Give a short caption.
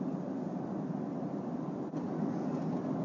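Steady cabin noise of a jet airliner in cruise flight.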